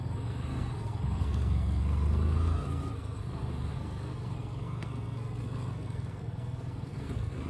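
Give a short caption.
Yamaha FZ's single-cylinder engine running loudly in low gear on a rocky dirt trail, its pitch rising and falling as the throttle is worked.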